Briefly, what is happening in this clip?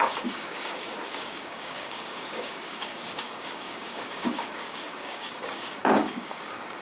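A whiteboard eraser rubbing over the glossy page of a wipe-clean activity book, wiping off marker lines in a soft steady scrape.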